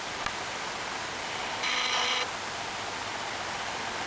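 A steady hiss of background noise with no clear source, broken by a single sharp click about half a second in and a brief faint pitched sound about two seconds in.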